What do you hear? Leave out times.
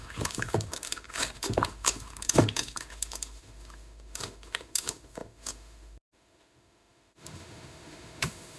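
Slime full of foam beads squeezed and kneaded by hand, giving a dense run of crackles and pops. After a short break, a slime with a dried, cracking crust is pressed with the fingers and crackles.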